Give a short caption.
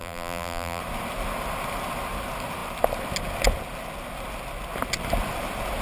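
Skis sliding and scraping on packed snow, with wind rushing over a GoPro camera on a skier in motion.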